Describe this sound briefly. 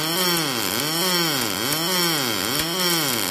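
Double-pulse MIG welding arc on mild steel from a PROMIG-500SYN DPulse XT welder.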